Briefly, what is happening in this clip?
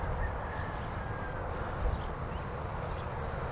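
A horse's hoofbeats at a jog on the soft sand footing of an arena, heard faintly under a steady low rumble.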